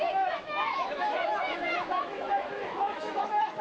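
Several voices talking and calling out over one another: chatter from people at a football match, with no one voice standing out.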